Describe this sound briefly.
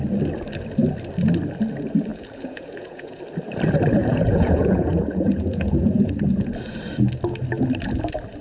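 Underwater scuba breathing.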